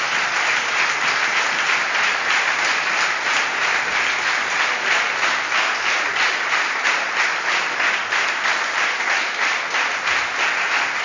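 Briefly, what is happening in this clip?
A large audience applauding steadily: a dense, sustained wash of hand claps.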